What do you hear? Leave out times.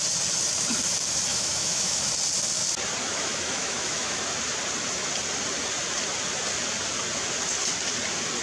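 Steady rushing noise like flowing water.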